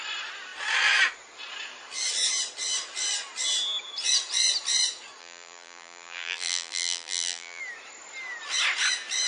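Birds calling: groups of short repeated calls, several a second, with a louder burst about half a second in and a couple of gliding whistles near the end.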